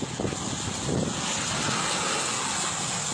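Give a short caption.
Boeing 737 airliner rolling past close by on its landing roll, nose down without its nose wheel.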